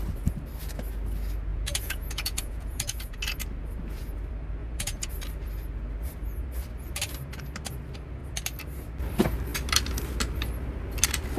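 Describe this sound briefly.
Tekton click-type torque wrench ratcheting on cylinder head bolts being tightened to 33 foot-pounds.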